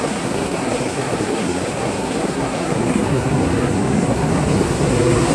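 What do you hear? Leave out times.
Surf on a sandy beach.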